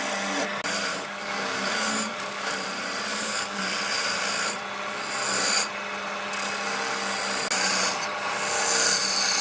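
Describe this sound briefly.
Sandpaper pressed by hand against a wooden vase blank spinning on a wood lathe: a scratchy rubbing hiss that swells and eases again and again over the lathe's steady hum.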